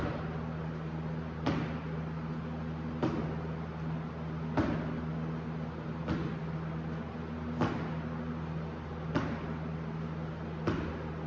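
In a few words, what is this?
footsteps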